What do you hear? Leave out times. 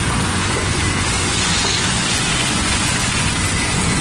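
Large-area rotating-head CNC sewing machine running as it stitches upholstery fabric stretched on its frame: a steady mechanical hum with a low drone.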